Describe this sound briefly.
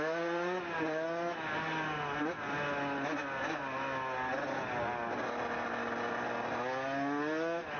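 1994 Kawasaki KX 125's single-cylinder two-stroke engine being ridden, its revs climbing and dropping again and again as the throttle opens and closes and the gears change.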